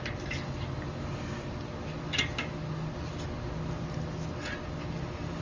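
A few light metal clicks from a spark plug wrench being turned and its bar shifted while a new spark plug is snugged down a half to two-thirds turn past hand tight, the sharpest click about two and a half seconds in. A steady low hum runs underneath.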